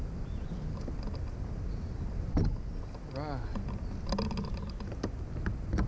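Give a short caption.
Several sharp knocks and thumps as the storage hatch lids and deck compartment covers of a bass boat are handled and shut.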